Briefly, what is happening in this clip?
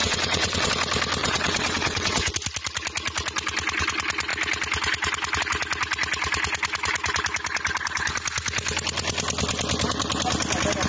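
Small irrigation pump engine running steadily on LPG from a gas cylinder, with a fast, even firing beat.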